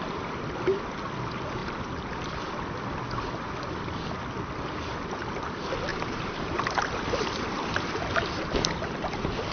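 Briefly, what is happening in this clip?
Fast river current rushing steadily, with some wind on the microphone.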